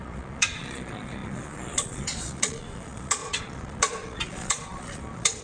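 Hammer blows on metal on a construction site: irregular sharp, ringing strikes, roughly two a second, over a steady background murmur.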